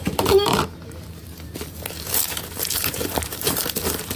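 Fluffy slime squished and stretched between the hands, crackling and popping in quick little clicks as trapped air escapes, sparse at first and then a dense run in the second half.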